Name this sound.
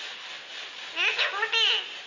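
parakeet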